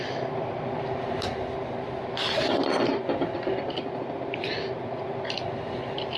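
Metal tools and chain being handled: scattered light metallic clinks and clicks, with one louder rattling scrape about two and a half seconds in, over a steady low hum.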